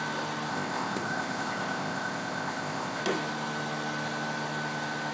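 Steady whirring hum of running electrical equipment with a high whine, and one sharp click a little past halfway as a cable connector is pushed into an Xbox motherboard.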